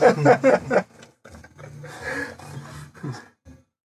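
Men laughing in quick pulses for about the first second after a joke, then fainter voices and small noises in a small cabin.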